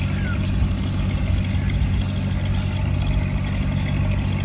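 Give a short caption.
A small engine running steadily at one speed: a low, even drone that does not rise or fall.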